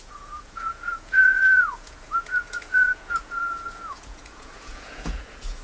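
A person whistling a short tune: a string of clear notes, some of them held, two of them sliding down at the end, with faint clicks in between.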